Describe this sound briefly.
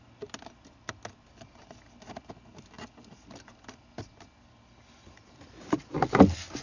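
Plastic scraping and clicking as the cabin air filter is slid back into its housing behind the glove box of a 2017 Honda Civic and the access door is fitted.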